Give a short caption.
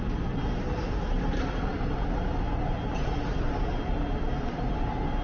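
Seoul subway train running, a steady low noise with a few faint clicks.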